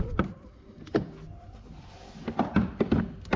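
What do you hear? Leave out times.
A few plastic knocks and rattles as an air intake duct is pressed into place.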